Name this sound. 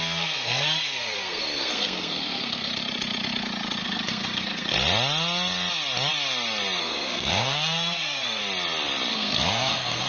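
chainsaw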